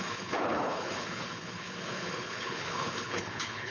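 A single gunshot about half a second in, its report ringing on in the reverberation of an indoor firing range. After it comes a steady low mechanical running with a few light clicks, as the target carrier brings the paper target back along its track.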